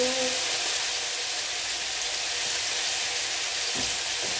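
Chopped tomato, onion and garlic frying in oil in a non-stick pan, a steady sizzle, with a couple of soft knocks near the end.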